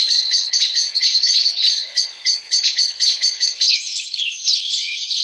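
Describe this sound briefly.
Birds chirping in rapid runs of short, high notes.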